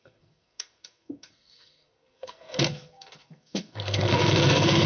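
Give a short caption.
Kehler Altenberg sewing machine stitching heavy cotton twill with thick thread and an industrial needle.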